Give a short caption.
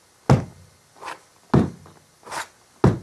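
Footsteps of a person walking with a prosthetic leg, in an uneven limping rhythm: a heavy thunk.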